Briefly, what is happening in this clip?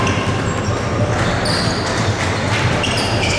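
Basketball game play in a hall: many short, high-pitched sneaker squeaks on the court and a few knocks of the ball bouncing, over steady hall noise.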